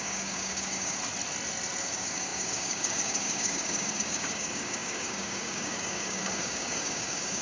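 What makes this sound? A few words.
truck lift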